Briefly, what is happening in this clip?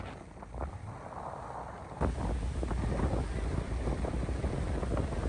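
Wind buffeting the microphone on the open deck of a passenger ferry at sea, over the rush of water.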